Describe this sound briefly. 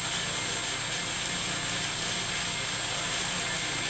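Geocam 480 MKII bandsaw running steadily, its blade cutting through a meteorite under flowing coolant, with a constant high whine over the running noise.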